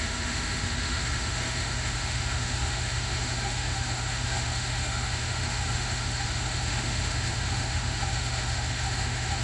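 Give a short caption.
Electric pump motor of a hydropneumatic pressure-tank water system running, a steady hum, as it slowly builds pressure in the tank.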